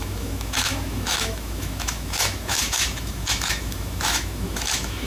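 Stickerless plastic barrel cube, a 3x3 shape-mod twisty puzzle, turned by hand through a J-perm: a string of about ten short plastic clicks and scrapes as its layers are twisted, irregularly spaced.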